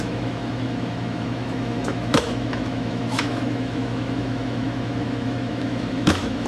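Metal clunks of a stainless steel refrigerated cabinet door and its latch being worked, about two seconds in, a lighter click about a second later, and another clunk near the end as the door shuts. Under them runs a steady machinery hum with a few fixed tones.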